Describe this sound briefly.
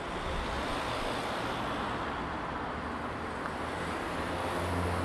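Road traffic.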